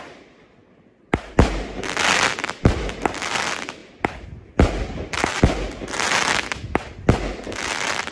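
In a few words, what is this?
firework cake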